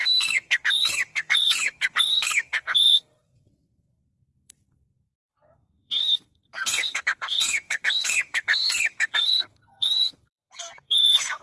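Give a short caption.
Grey francolin calling.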